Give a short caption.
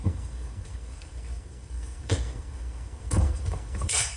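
Plastic wheel guard and parts of a Milwaukee M18 FUEL cordless angle grinder being handled and fitted to the spindle collar: scattered sharp clicks, knocks and light rattles of hard plastic and metal, some set down on a wooden workbench.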